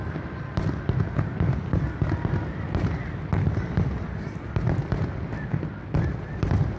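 Aerial fireworks shells bursting: a rapid, irregular series of sharp bangs, two or three a second, over a steady low rumble.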